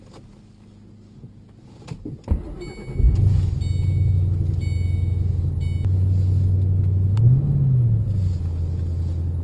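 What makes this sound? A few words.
car engine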